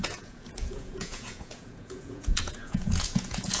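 Trading cards and foil card packs being handled on a tabletop: a run of small clicks and taps as the cards are stacked and set down. Near the end it gets louder and busier as the next foil pack is picked up and its wrapper is torn open.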